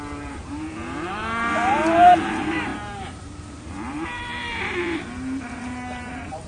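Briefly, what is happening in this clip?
A mob of weaner calves bawling, many calls overlapping one after another.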